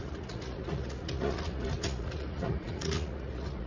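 Fish-filleting knife cutting a fillet off a sea robin along the backbone, with faint scraping and scattered clicks as the blade passes over the bones. A steady low hum runs underneath.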